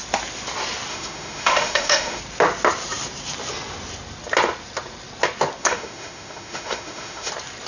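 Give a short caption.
Scattered small metallic clicks and clinks as a new spark plug (BPR7HS) is fitted by hand into a scooter engine.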